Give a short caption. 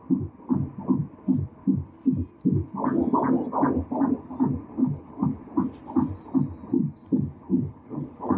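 An unborn baby's heartbeat picked up by ultrasound.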